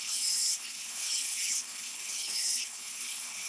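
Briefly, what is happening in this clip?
Electric nail drill grinding poly gel off a fingernail with a barrel-shaped bit.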